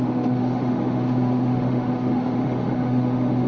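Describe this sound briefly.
Steady cabin drone of a Boeing 747-436 in flight, its Rolls-Royce RB211-524H turbofans and the rushing air heard from inside the cabin beside the wing. A low hum and a thin, steady whine run unchanged under the noise, with a couple of faint ticks.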